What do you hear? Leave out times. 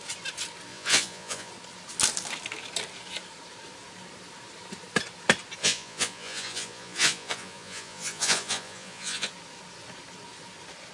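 Machete chopping and knocking on bamboo: irregular sharp cracks, some in quick runs, over the steady rush of a stream.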